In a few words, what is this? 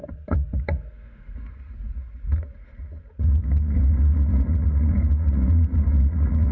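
wind noise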